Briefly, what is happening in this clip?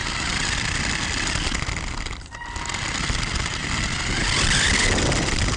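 Small electric drive motor of a Mini Rock Climber RC truck whining as it drives over tarmac, over a rough rumble from the ground.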